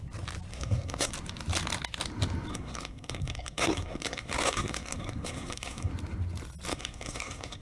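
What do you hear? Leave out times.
A trading-card pack wrapper being torn open and crinkled by hand.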